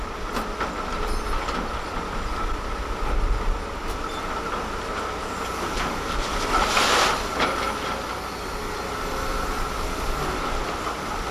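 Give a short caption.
Hitachi Zaxis 330LC excavator working under load, digging and loading soil into a dump truck.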